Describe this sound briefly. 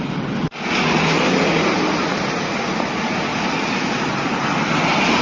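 Road traffic driving through standing floodwater: car and truck engines with tyres swishing and hissing through the water.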